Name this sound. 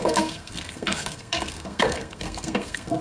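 spatula stirring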